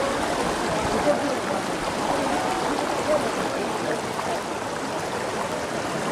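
Water rushing steadily, with faint indistinct voices underneath.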